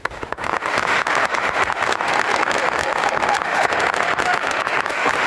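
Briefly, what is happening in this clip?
A hushed pause.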